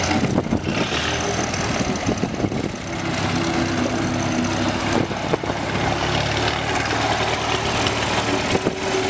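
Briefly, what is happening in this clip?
Allis-Chalmers WC tractor's four-cylinder gas engine running steadily at idle.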